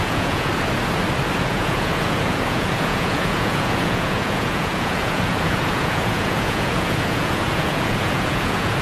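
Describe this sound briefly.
Waterfall rushing as a steady, even wash of falling water.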